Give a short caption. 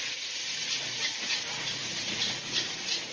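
Chinese kale sizzling as it is stir-fried in a hot wok, with a metal ladle and spatula scraping and clinking against the pan.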